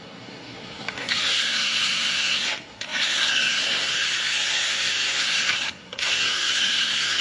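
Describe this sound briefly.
Cordless drill spinning an abrasive attachment against a rusty wheel-hub face, scouring the rust off to bare metal: a steady high whine with a grinding hiss.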